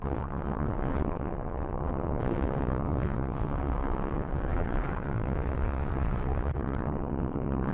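Wind buffeting the camera microphone together with water rushing and splashing around a moving surfboard, a continuous loud rush with no breaks.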